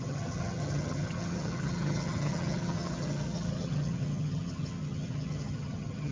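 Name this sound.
vehicle engine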